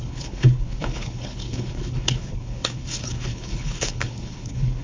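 Trading cards and plastic card holders being handled: scattered light clicks, taps and rustles, with a soft knock a little under a second in, over a steady low hum.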